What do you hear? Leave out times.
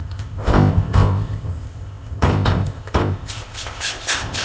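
Hand tools and metal engine parts clinking and knocking as a race car engine is worked on.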